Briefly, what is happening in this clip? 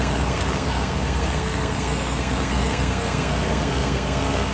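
DJI Agras T10 agricultural spray drone hovering close overhead, its four rotors giving a steady, even whirring hum.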